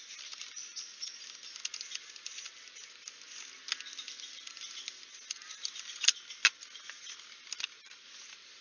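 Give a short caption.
Differential gears and axle shafts of a Peerless MST transaxle being handled and fitted by hand.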